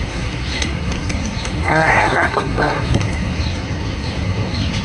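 Yellow-naped amazon parrot mumbling: one short wavering vocalisation about one and a half seconds in, followed at once by a briefer one.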